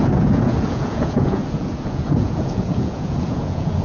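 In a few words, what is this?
thunder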